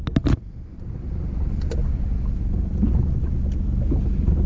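Boat engine idling as a low steady rumble. A few sharp clicks sound in the first half-second as pliers work a hook out of a caught fish.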